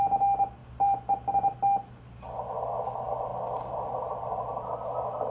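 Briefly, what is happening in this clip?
Morse code from a Yaesu FT-1000MP transceiver: a steady mid-pitched beep keyed on and off in dots and dashes as a CQ call is sent on the 40 m band.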